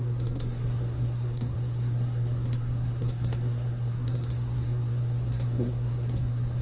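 Computer mouse clicking: light, sharp clicks, often in pairs, every second or so, over a steady low hum.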